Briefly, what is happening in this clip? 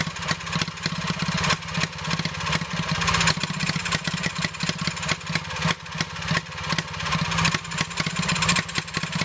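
1934 Villiers WX11 (WBH variant), a 2.5 hp, 343 cc hopper-cooled two-stroke stationary engine, running steadily off-load with a loud, rapid, even exhaust beat.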